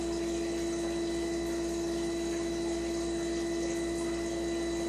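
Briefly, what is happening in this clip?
Fish-tank pump humming steadily at one even pitch, with the hiss of air bubbling through the water.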